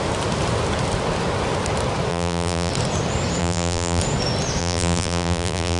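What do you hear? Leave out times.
Small campfire of dry twigs and birch bark crackling, with many sharp pops over a steady hiss.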